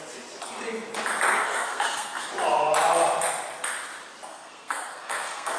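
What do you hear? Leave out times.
Table tennis ball clicking off bats and table in repeated rallies, with people's voices in between.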